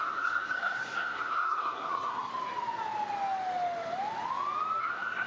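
Fire engine siren on a slow wail: the pitch climbs over about a second and a half, then slides down over about three seconds, and the cycle repeats.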